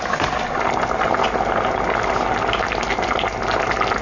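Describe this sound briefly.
Thick bolognese meat sauce simmering in a pot, with a steady low bubbling and scattered pops.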